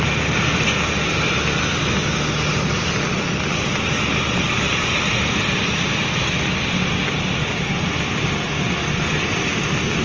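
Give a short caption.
Awam Express passenger coaches rolling past on the rails.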